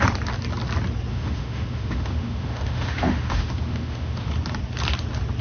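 Scattered clicks, knocks and light rustling from hands working at an electric smoker while wood chips are being readied for its chip loader, over a steady low hum.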